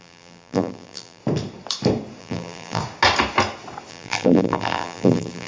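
Footsteps of several people walking across a studio and onto a low stage, heels knocking on the hard floor, starting about half a second in, with irregular thuds and taps.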